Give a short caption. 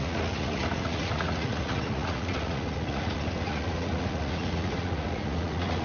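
Diesel locomotive running close by.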